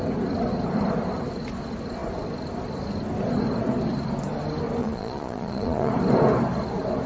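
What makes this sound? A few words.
jet engine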